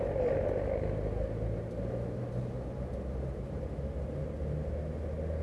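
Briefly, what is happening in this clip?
Low, steady rumble of a vehicle engine running nearby, heard through a police body camera's microphone.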